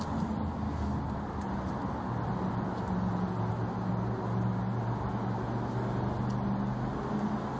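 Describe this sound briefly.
Street traffic with a vehicle engine idling steadily, a low hum under the road noise.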